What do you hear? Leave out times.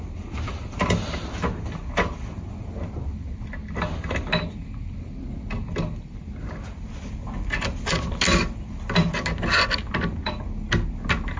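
Scattered light metal clicks and taps from a hex-bit screwdriver turning a grub screw into a small brake hanger and from small steel parts being handled on a model locomotive's metal chassis.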